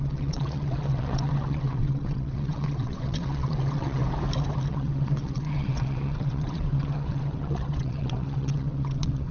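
Steady wash of sea water against shoreline rocks with wind rumble on the microphone, under scattered small clicks of metal pliers working a hook out of a small fish. The sound fades out near the end.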